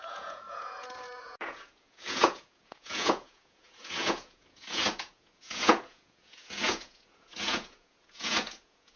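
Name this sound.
knife chopping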